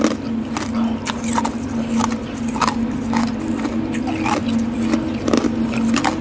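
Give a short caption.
Ice cubes crunching and clinking close to the microphone, many sharp irregular cracks, as ice is chewed and moved about on a plate with a spoon. A steady low hum runs underneath.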